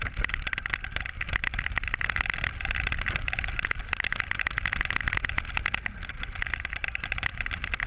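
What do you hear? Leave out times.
RC car driving through snow, heard from on board: steady motor and drivetrain noise with rattling and snow scraping under the chassis.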